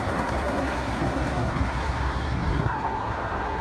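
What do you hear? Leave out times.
Highway traffic: steady tyre and engine noise as cars and semi trucks pass.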